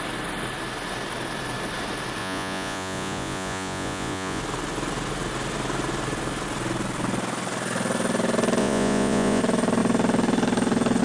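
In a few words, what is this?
helicopter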